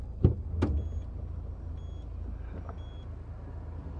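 Car engine idling, heard from inside the cabin as a steady low rumble. There are two light knocks about half a second and a second in, and faint short high beeps about once a second after that.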